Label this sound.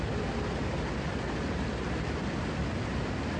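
stream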